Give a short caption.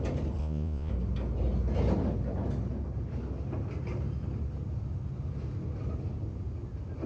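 Hino diesel tractor unit with an empty flatbed trailer passing close by on a rough dirt road.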